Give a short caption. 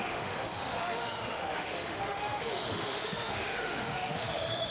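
Live gym sound of a basketball game: a ball bouncing on the hardwood court under steady crowd and bench chatter, echoing in a large hall, with a few short high sneaker squeaks.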